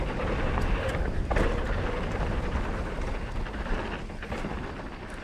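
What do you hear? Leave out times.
YT Capra enduro mountain bike running fast down a dry dirt singletrack, heard from a camera on the rider: a steady low wind rumble on the microphone over tyre noise on the dirt and the rattle of chain and suspension on bumps.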